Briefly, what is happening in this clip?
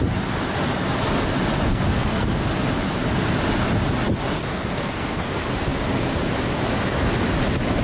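Category 4 hurricane eyewall winds with driving rain: a loud, steady rush, the wind buffeting the microphone.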